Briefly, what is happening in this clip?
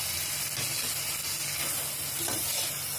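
Shrimp and onions sizzling in an enamelled wok, with the spatula scraping and knocking against the pan as they are stirred.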